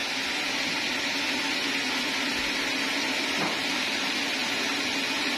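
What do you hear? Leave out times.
Large vertical sawmill band saw and its log carriage running steadily, with a constant machine drone throughout.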